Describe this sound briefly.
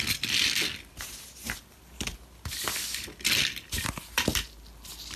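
A toy Thomas engine pushed by hand over grey plastic toy track, its wheels rattling, with clicks and clatter of plastic track pieces being handled and set down.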